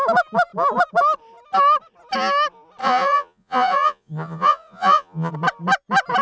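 Canada goose call blown in a rapid string of honks and clucks, each note breaking sharply from a low tone to a high one, with a couple of short pauses. It is the hunter working a flock of geese to bring them into the decoys.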